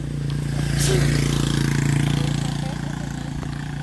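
A motorcycle engine passing close by and riding away, its steady note swelling to its loudest about a second in and then slowly fading.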